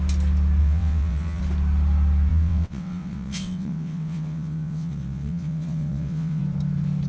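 Steady low machine hum inside an air-conditioned sleeper train carriage. The hum shifts abruptly about two and a half seconds in as its deepest part drops away, with a few light clinks and knocks over it.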